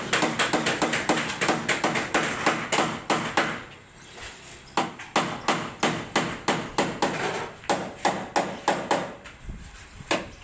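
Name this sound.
hammer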